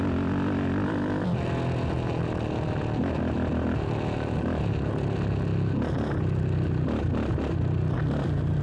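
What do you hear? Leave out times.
Yamaha Raptor 700R's single-cylinder four-stroke engine running under way, its pitch rising and falling repeatedly with throttle and gear changes.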